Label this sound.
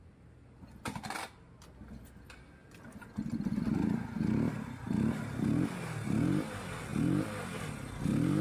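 motorcycle engine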